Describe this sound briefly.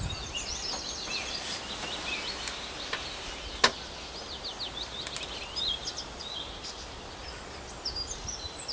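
Small birds singing and chirping, many short high trills and twitters overlapping throughout.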